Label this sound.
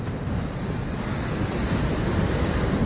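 surf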